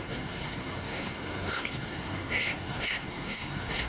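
Felt-tip sketch pen drawing on paper: a series of short, faint scratchy strokes as lines are traced.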